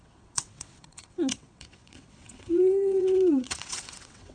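Small plastic clicks as a toy skateboard's wheel is pressed back onto its axle, then a woman humming one held note for under a second, dipping at the end, followed by a brief rush of noise as the skateboard is set down.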